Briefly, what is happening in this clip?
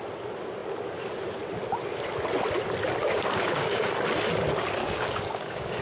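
Shallow river running steadily over stones.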